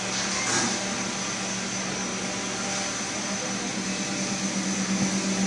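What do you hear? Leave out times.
Electric gear motor running steadily as it drives a large steel turntable through a belt and pulley, a constant low hum with a faint high whine.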